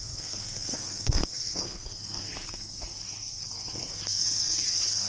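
A steady, high-pitched chorus of insects, swelling for about a second near the end, with one sharp knock about a second in.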